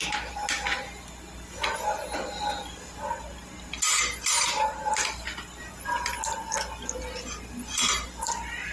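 Metal spoon clinking and scraping against a bowl in irregular strokes as paneer cubes are stirred into a thick sauce, with two sharp clinks, the loudest, about halfway through.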